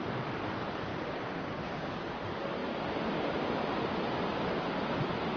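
Shallow mountain creek rushing over rocks, a steady rushing noise that grows a little louder about halfway through.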